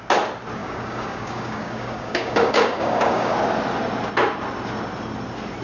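Plastic handlebar cover panels of a KYMCO Super8 150 scooter clicking and knocking as they are worked loose from their locking tabs by hand. One sharp click comes shortly after the start, a quick run of three clicks follows a couple of seconds later with rustling plastic in between, and one more click near the end.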